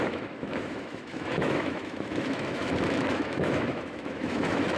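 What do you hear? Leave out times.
Many fireworks and firecrackers going off at once: a constant rumble of overlapping explosions with frequent sharper bangs and cracks throughout.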